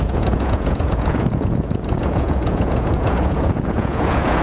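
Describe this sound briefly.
Vintage speedway midget car's engine running, heard from an onboard camera on the car, with wind buffeting the microphone.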